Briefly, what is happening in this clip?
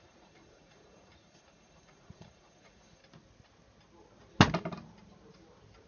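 Oak mantel clock ticking softly while its minute hand is turned forward by hand, with a few sharp knocks and clicks from handling the open brass bezel and the case.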